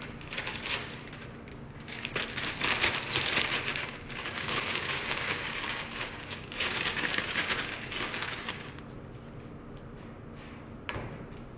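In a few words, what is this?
piping bag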